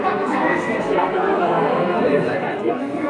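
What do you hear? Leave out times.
Several people talking over one another: continuous overlapping chatter.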